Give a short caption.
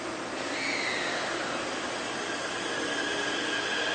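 Taipei Metro C371 train at the platform.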